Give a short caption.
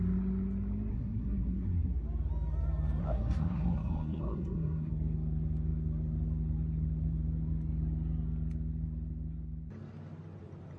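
McLaren P1 GTR's twin-turbo V8 running.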